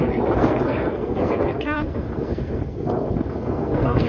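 Strong wind buffeting the phone's microphone, a loud, even rush strongest in the low end. A brief voice sound cuts through about two seconds in.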